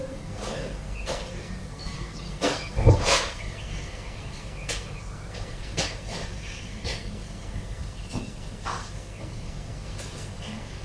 Bugeat, France - WLD 2014 gare de Bugeat
Common countryside birds_Train arrival and departure_Masterstation working on the bell